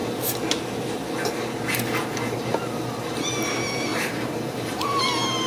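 A Ragdoll kitten mewing in a high pitch: a short mew about halfway through, then a longer one about four and a half seconds in, with a few soft clicks from the kittens scuffling.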